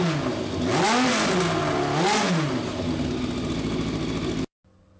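Motorcycle engine revved in three blips, its pitch rising and falling with each, then running more steadily until it cuts off suddenly near the end.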